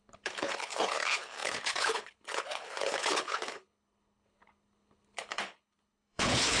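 Hands rubbing and squeezing a latex balloon, the rubber squeaking and crinkling for a few seconds. Then, near the end, one loud pop as the balloon bursts.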